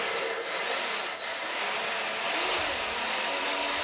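A cordless drill runs and spins a valve through a short length of hose, lapping it against its seat in a Classic Mini A-series cylinder head. There is a steady motor whine, with the gritty rub of valve-grinding paste between valve and seat, and the pitch wavers a little.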